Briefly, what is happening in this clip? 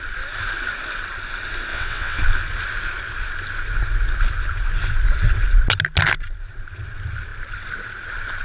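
Fast river water rushing and splashing around a plastic kayak as it is paddled downstream, over a low rumble.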